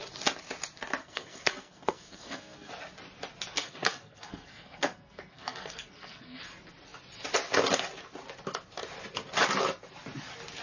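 Brown cardboard book mailer being torn open and unwrapped: a dense, irregular run of tearing, crinkling and crackling, with two louder bursts about seven and a half and nine and a half seconds in.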